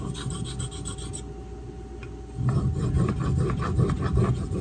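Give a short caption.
A CPM 3V steel knife blade being stroked on a Shapton Pro whetstone: a continuous run of gritty scraping strokes that swell and fade.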